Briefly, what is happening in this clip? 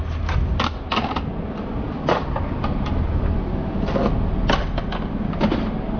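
Irregular knocks and clatter of load securing gear being handled on a trailer bed: plastic strap corner protectors picked up and stacked, and load straps pulled about.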